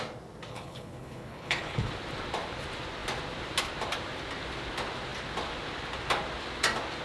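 Wood fire burning in a glass-fronted wood stove, crackling with scattered sharp pops at irregular intervals over a steady hiss that grows a little louder about a second in.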